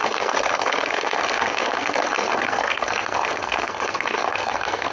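Audience applauding: a dense, steady patter of hand claps.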